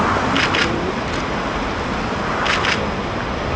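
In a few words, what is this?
camera shutter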